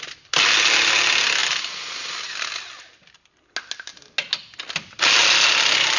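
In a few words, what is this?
impact wrench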